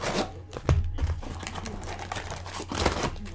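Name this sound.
card packs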